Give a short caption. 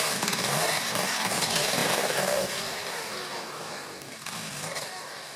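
Kawasaki KX500's single-cylinder two-stroke engine revving hard as the dirt bike is ridden. The throttle is opened and shut over and over, so the pitch climbs and falls, with a few abrupt jumps in the sound.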